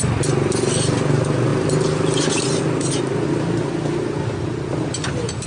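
An engine running steadily, slowly fading, with scattered light metallic clinks and scrapes of a spatula and lids on small cooking pans.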